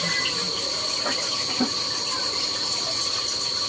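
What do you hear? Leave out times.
Night insects keeping up a steady, high-pitched drone.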